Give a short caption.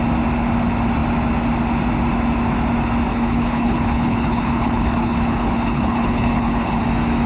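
Steady, even engine drone with one strong low tone, from an Oliver 55-series tractor running close by, with a White 8900 combine harvesting corn and unloading grain into the wagon alongside.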